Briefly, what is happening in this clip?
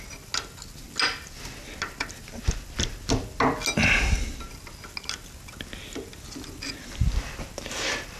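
Small metal clicks and clinks from hands working on a lathe headstock's parts.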